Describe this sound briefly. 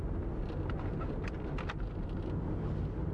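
Engine and road noise inside the cabin of a moving Peugeot 206: a steady low rumble.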